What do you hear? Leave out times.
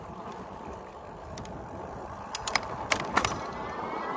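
Electric bike under way with steady wind and tyre noise.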